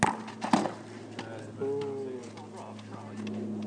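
A football kicked from the penalty spot: a sharp thump of the boot on the ball, then about half a second later a second, slightly louder bang as the ball strikes something at the goal end. About one and a half seconds in, a short voiced call is heard.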